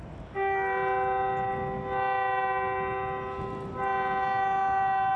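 Air horn of an approaching EMD SD40-2 freight locomotive sounding a chord, starting about half a second in. It blows in three long blasts with only brief breaks between them, over wind and the low rumble of the train.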